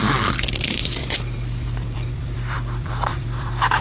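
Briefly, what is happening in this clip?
Paper pages of a graphic novel being turned and handled close to the microphone: crisp rustles with small clicks and taps.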